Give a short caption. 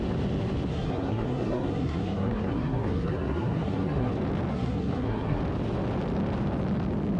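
Yamaha XJ6's 600 cc inline-four engine at full throttle, its revs climbing slowly as the remapped bike accelerates toward top speed. Heavy wind noise on the microphone runs under it.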